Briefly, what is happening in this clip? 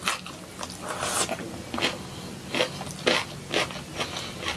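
Close-miked chewing and biting of a person eating chicken and broccoli by hand, with many short wet mouth clicks and smacks.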